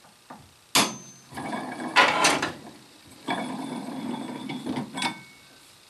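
A copper-faced mallet knocks the handle of a cast iron wing nut once, freeing it on the acme tap. Then the nut is spun off the tap by hand, its threads rattling and whirring for a couple of seconds.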